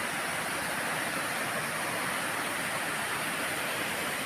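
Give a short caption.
Whitewater of a steep mountain torrent rushing over boulders: a loud, steady rush of water noise.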